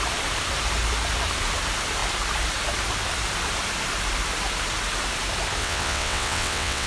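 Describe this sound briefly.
Steady rushing water noise, an even hiss with a low rumble underneath and no distinct events.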